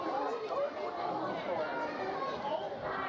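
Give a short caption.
Many voices at an outdoor football match chattering and calling out at once, overlapping so that no single speaker stands out.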